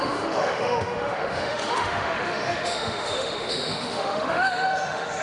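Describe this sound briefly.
Indoor basketball game in a large, echoing gym: a basketball dribbling on the hardwood, with the indistinct shouts and chatter of players and spectators.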